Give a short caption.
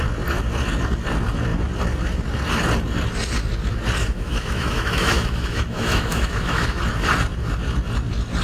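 Motorcycle running steadily on the move, a continuous engine and road rumble with wind on the microphone.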